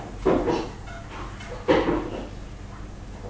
Kitchen noises microwave
6 minutes 20 secs of Lunch time Kitchen noises with cooking eggs, microwave open close and use, gas hiss, mugs clings, light washing up noises open drawers reset pans, cups and mugs
clings, cooking, eggs, gas, hiss, Kitchen, microwave, mugs, up, washing